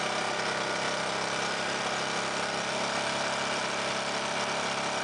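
A 2200-watt Quiet Power Technology inverter generator's engine running steadily in eco mode, taking on the load of a 15,000 BTU rooftop air conditioner as it starts; the load climbs from about 460 to about 1200 watts.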